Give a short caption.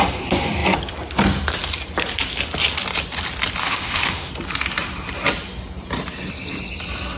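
Blue masking tape being peeled off freshly painted surfaces, with tearing and crinkling as the used tape is crumpled in the hand; faint, with scattered sharp clicks and crackles.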